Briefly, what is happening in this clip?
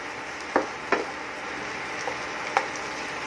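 Wooden spatula stirring diced onion, carrots and tomato paste in a nonstick frying pan.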